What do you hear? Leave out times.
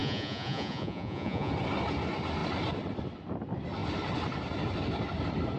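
ALCO 12-251C4 V12 diesel engine of a Hitachi PHA-20 diesel-electric locomotive running loudly just after being cranked to life.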